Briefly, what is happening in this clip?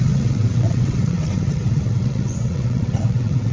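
A steady low mechanical drone, like an engine running, with a hiss over it and no clear breaks.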